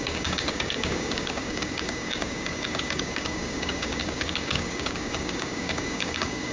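Computer keyboard keystrokes: faint, irregular clicks in short runs as a password is typed in and then typed again to confirm it.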